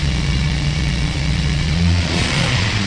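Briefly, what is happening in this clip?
A 2010 Buick Enclave's 3.6-litre V6 running.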